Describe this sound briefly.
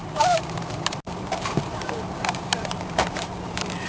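Cabin noise of an Airbus A340-300 taxiing: a steady low hum from its four engines at taxi power over a rolling rumble, with occasional sharp knocks as the cabin jolts along the taxiway.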